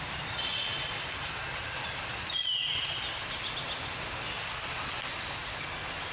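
Infant long-tailed macaque giving one short, high squeal that falls in pitch, about two and a half seconds in, over a steady low background hum.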